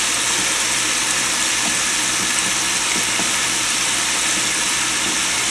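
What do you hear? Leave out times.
Chicken pieces frying in hot grease at about 295°F in an open aluminium pressure cooker: a steady sizzling hiss.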